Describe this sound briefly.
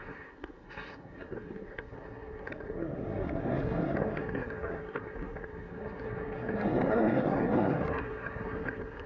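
A snowboard carving turns through powder.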